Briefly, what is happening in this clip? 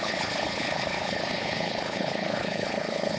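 Small fishing boat's motor running steadily under way, holding an even pitch.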